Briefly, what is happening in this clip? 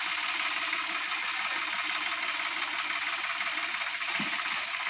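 Sonalika DI-50 RX tractor's diesel engine running steadily at low revs.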